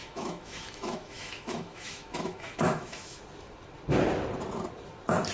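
Scissors cutting out a pattern piece: a run of short snips, about two a second, then a couple of sharper clicks and a brief louder rasp.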